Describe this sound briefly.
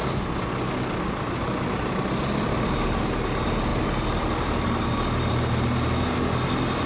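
MTZ (Belarus) tractor's diesel engine running steadily while it pushes snow with its front loader, the engine note rising and falling a little with the load.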